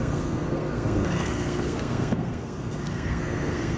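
Steady machine drone like an engine running, a continuous low hum with a few faint clicks over it.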